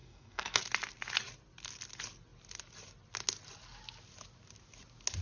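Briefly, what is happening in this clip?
Thick, puffy slime being pressed by hand through a wire cooling rack, giving clusters of small crackles and pops as it squeezes through the grid.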